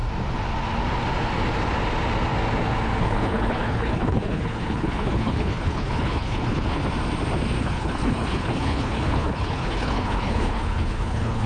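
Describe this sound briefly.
Side-loader garbage truck's engine and road noise inside the cab while driving, a loud steady rumble.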